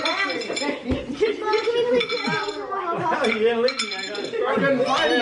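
Dice rattling and clinking as they are rolled again and again into a glass dish, over several people talking at once.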